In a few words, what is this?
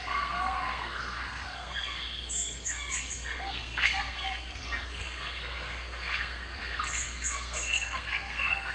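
birds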